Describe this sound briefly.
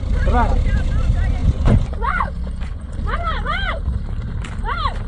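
Raised voices shouting in short cries that rise and fall in pitch, over a steady low rumble.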